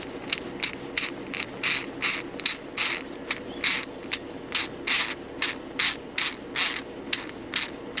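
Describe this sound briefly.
Metal hand tool working a bolt in a truck's front bumper.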